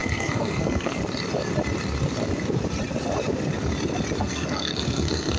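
Motorcycle riding along a road, with wind rushing and buffeting over the microphone and the bike's running drowned beneath it.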